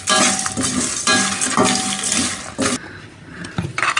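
Steel spatula scraping and stirring roasted spices and lentils in a stainless steel kadai, the spices crackling in the pan's heat. The stirring stops about three seconds in, followed by a few faint clicks of a steel mixer-grinder jar being handled.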